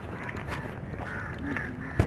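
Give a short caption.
Crows cawing repeatedly, harsh calls overlapping, with a few sharp clicks scattered through.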